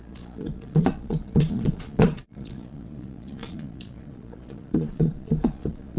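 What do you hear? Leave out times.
Close-miked eating by hand: fingers working veg pulao against a steel bowl and mouthfuls being chewed.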